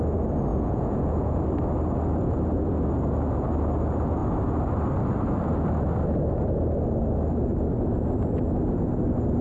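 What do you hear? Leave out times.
Unlimited hydroplane's Lycoming T55 turbine engine running at racing speed, heard from a camera on the boat's deck: a loud, steady rush of engine, wind and water noise with a thin, wavering high whine.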